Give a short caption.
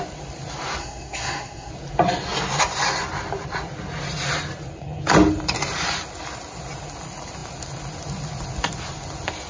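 Wooden spatula knocking and scraping against a nonstick frying pan while a lavash flatbread is slid and turned over.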